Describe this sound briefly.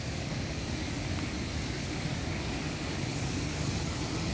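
Steady rushing noise of a waterfall heard from a distance: an even roar of falling water with no breaks.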